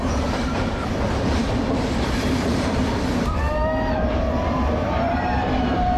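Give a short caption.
Train running on the track with a steady low rumble.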